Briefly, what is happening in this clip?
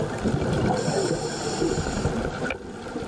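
Scuba diver breathing through a regulator underwater, heard through the camera housing.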